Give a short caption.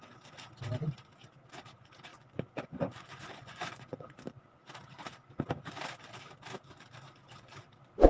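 Plastic courier mailer being cut open with scissors and handled, giving a run of crinkles, crackles and rustles.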